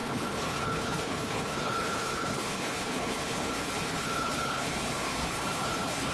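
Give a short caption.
Steady rush of air from water-damage drying equipment running: fans and a dehumidifier.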